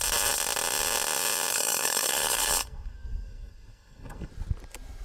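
Electric welder's arc crackling steadily as a weld is laid on the steel bracket, about three seconds long and stopping abruptly, followed by a few light metallic clicks.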